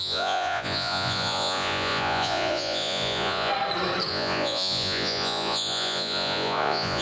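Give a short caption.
Indoor basketball game sound in a gym: a ball bouncing on the hardwood court and players' voices, echoing in the hall.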